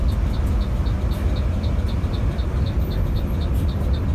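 Mercedes-Benz OH 1526 bus's diesel engine and tyre noise heard from inside the moving coach: a steady low rumble, with a faint regular ticking about four times a second.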